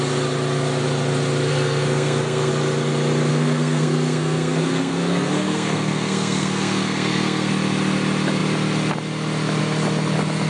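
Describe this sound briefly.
Powerboat engine running steadily at speed, with wind and water rushing past.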